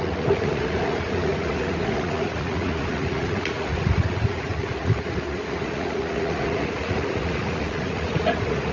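Steady mechanical hum of room background noise, with a few faint clicks and soft knocks about halfway through and again near the end.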